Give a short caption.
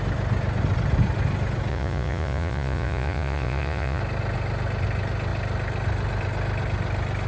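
Mitsubishi MRT-18DW crawler tractor's engine idling steadily.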